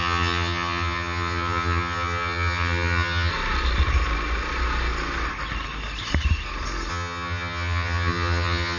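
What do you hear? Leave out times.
Go-kart engine heard onboard, running continuously through a lap, over a steady low rumble.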